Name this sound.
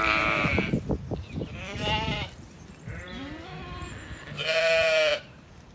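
sheep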